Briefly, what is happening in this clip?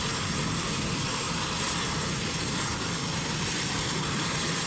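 Pilatus PC-12's Pratt & Whitney Canada PT6A turboprop engine starting up.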